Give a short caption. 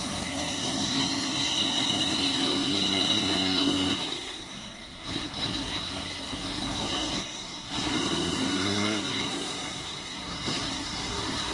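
Diesel engine of a Case IH Quadtrac tracked tractor working under load pulling a scraper, its pitch rising and falling repeatedly as it revs.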